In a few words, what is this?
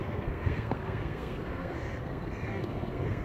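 bird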